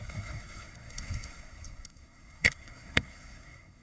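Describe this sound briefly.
Skis hissing and scraping over packed snow, swelling and fading with each turn, over a constant wind rumble on a GoPro's microphone.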